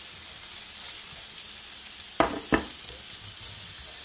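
Diced onion, celery and carrot sizzling steadily in hot grease in an electric skillet, being stirred with metal tongs, which give two sharp clicks about halfway through.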